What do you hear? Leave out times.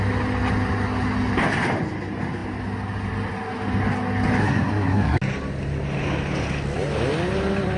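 Ditch Witch SK3000 stand-on track loader running under load as it handles a large log, its engine holding a steady hum.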